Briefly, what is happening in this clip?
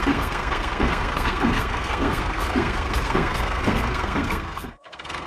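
Tractor engine running steadily with a regular low chugging pulse.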